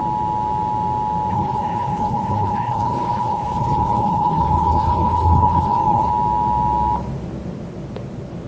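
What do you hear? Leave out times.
Emergency Alert System signal from a Sage EAS ENDEC sending a test tornado warning.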